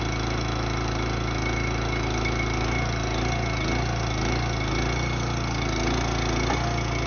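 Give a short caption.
The 9.5 horsepower Kohler gas engine of a towable mini backhoe running steadily at full throttle while the hydraulic boom and bucket dig.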